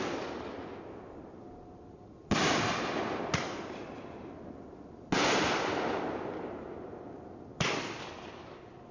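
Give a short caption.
Consumer 500-gram aerial repeater cake firing 2-inch chrysanthemum shells one after another.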